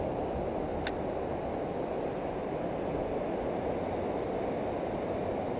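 Steady rush of river water pouring over a low-head dam, with one faint click about a second in.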